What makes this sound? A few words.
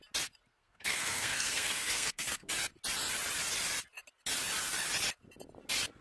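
sandblaster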